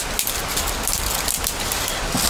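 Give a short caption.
Dry twigs snapping and brush rustling as small branches are broken off by hand: an irregular run of sharp snaps.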